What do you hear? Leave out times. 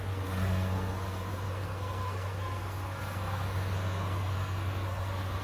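Kubota DC-60 combine harvester's diesel engine running steadily while the crawler machine drives.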